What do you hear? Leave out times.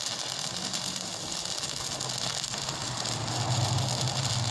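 Stick-welding arc from an E6013 3/32-inch rod at 45 amps DC electrode positive on 1/16-inch mild steel square tubing, running steadily as the bead is laid.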